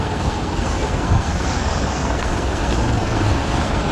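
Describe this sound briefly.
Street traffic.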